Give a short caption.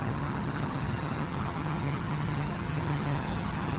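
Street ambience with car traffic going by: a steady rush of engines and tyres with a low hum that comes and goes.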